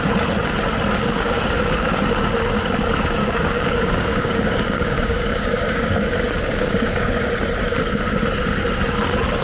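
Muddy rainwater pouring out of a culvert pipe and splashing into a flooded pool: a steady rush of water with a faint constant hum underneath.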